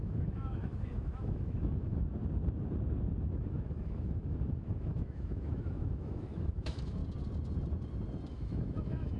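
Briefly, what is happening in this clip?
Strong storm wind buffeting the microphone as a dense low rumble.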